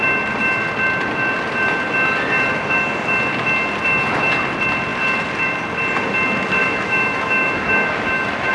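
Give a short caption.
Slow-moving intermodal freight train rolling past, its cars rumbling with a gentle regular pulse, with a steady high-pitched whine on top.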